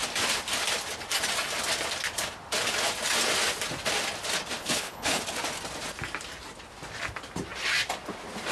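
Aluminium foil crinkling and rustling in irregular bursts as it is pressed down and tucked around a roasting pan.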